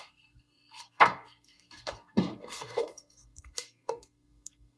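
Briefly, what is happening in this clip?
Paper pages of a large paperback book turned and flipped by hand: short rustles and flaps of paper.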